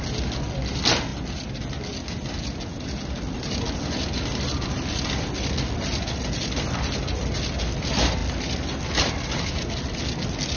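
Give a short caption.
Steady background hum of a large store, with four short sharp knocks.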